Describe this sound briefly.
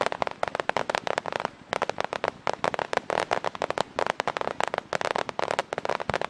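Dense, continuous crackling of a fireworks display, from a row of ground fountain fireworks spraying crackling sparks.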